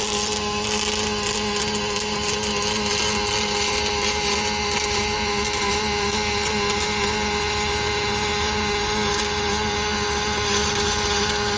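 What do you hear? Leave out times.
Robotic arc welding.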